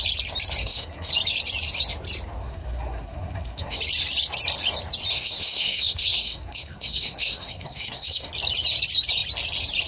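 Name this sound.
lovebird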